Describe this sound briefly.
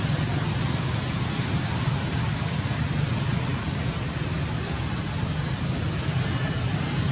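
Steady outdoor background rumble with no change over the whole stretch, and a few faint, short high chirps scattered through it.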